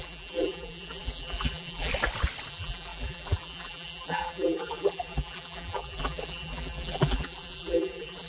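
A steady, high insect drone like a cricket chorus, with scattered small splashes and knocks of hands dipping into and scooping up stream water.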